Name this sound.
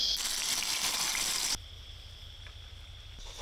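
water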